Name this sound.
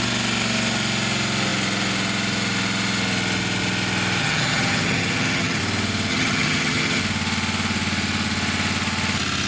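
lawn tractor engine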